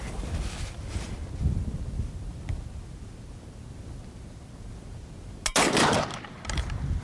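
A single loud shot from a Martini-Henry I.C.1 carbine firing a .577/450 cartridge about five and a half seconds in, followed by a ringing echo. The round goes off late after the trigger pull: a hangfire.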